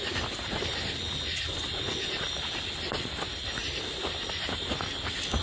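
Footsteps and light rustling of a person and terriers moving over a dirt trail through brush, over a steady high chirring of night insects. One sharp click about three seconds in is the loudest sound.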